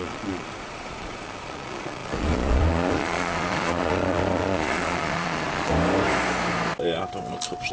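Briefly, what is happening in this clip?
Ford 1.0-litre EcoBoost three-cylinder turbo engine breathing through an open cone-filter induction kit, idling and being blipped in a series of quick revs that rise and fall.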